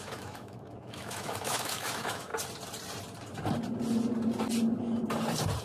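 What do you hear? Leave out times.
Packaging being handled: a cardboard snack box and plastic wrappers rustling and crinkling, with light knocks.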